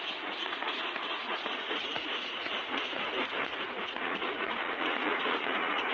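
AM radio static from a portable radio's speaker: a steady hiss with light crackle, with no clear program audio coming through.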